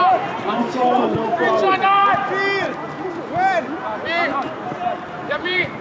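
Several voices shouting and calling across a football pitch, overlapping one another, with one sharp thump just after the start.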